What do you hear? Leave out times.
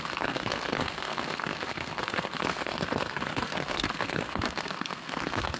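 Rain falling on the MSR Elixir 1 tent's fly sheet, heard from inside the tent.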